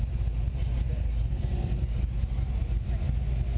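Classic cars' engines running at low speed in a slow-moving line, a deep, steady rumble with no let-up.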